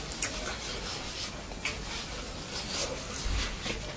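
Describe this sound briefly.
Close-up chewing and biting of spicy larb and fresh raw vegetables: wet mouth clicks and crunches throughout.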